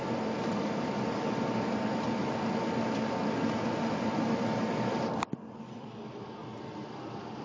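Boeing 737 flight-deck noise on approach: a steady rush of airflow and engine noise with a thin, steady whine running through it. It cuts off abruptly about five and a half seconds in to a quieter, even rush.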